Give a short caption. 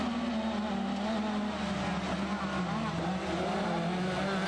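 Engines of several autocross cars racing hard on a dirt track, loud throughout, their pitch rising and falling as the drivers accelerate, change gear and lift for the bends.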